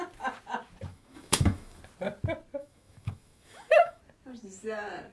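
Two men laughing quietly in short, scattered bursts, with one sharp smack about a second in.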